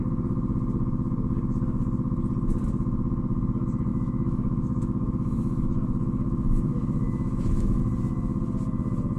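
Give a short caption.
Cabin sound of a LAZ E301D1 trolleybus under way: a steady hum with several constant tones over low road rumble.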